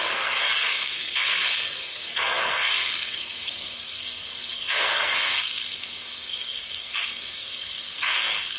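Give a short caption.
Instant Pot pressure cooker's steam release valve venting during a quick release.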